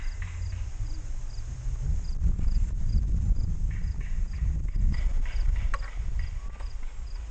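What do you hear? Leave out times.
Wind buffeting the microphone outdoors, a loud, uneven low rumble.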